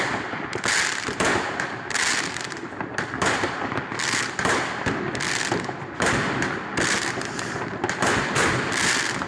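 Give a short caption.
New Year's fireworks and firecrackers going off nonstop, many at once, at a distance.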